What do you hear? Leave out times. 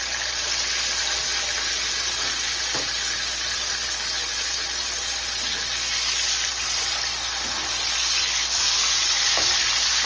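Slices of sweet ham sizzling as they fry in hot oil in a pan, with a few light clicks from the metal tongs turning them.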